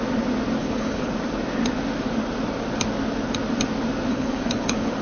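A few faint, sharp computer mouse clicks, about six of them, scattered through the second half over a steady low hum and hiss.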